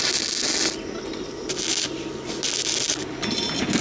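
Electric arc welding of an iron strip onto a square steel pipe frame: a crackling hiss that comes in several short runs with breaks between, the longest near the start and near the end.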